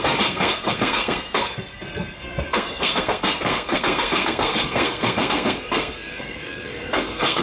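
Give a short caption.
Electric suburban train passing over a tram square.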